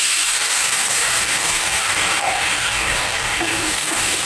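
Water poured into a hot non-stick frying pan of potato and green banana pieces fried in mustard oil and spice paste, setting off a loud hissing sizzle that slowly eases as the pan fills. This is the masala being deglazed with water to start the curry's gravy. A short click about halfway through.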